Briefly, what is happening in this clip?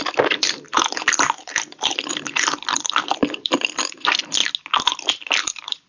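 Close-miked chewing and biting of soft rice cakes, dense with sharp wet mouth clicks.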